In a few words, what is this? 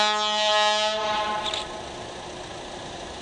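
train horn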